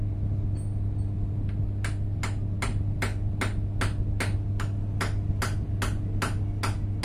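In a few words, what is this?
hammering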